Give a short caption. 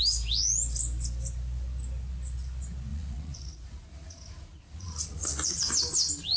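Bananaquit singing.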